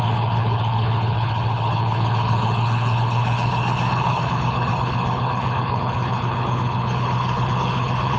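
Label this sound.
diesel locomotive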